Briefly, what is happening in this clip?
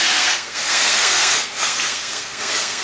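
Carbon dioxide pipe-freeze kit hissing with an uneven, rasping sputter as the gas freezes the water in the copper heating pipe.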